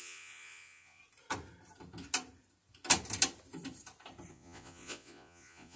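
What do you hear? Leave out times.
Hand work in a metal electrical subpanel: scattered clicks, scrapes and rustling as a bare copper ground wire is worked into the ground bar and its terminal screw loosened and tightened with a screwdriver.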